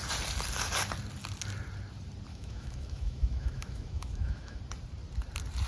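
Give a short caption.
Footsteps crunching through dry leaf litter.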